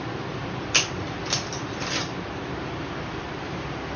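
Three short, light clicks of painting tools handled on a worktable, about a second in and roughly half a second apart, over quiet room tone.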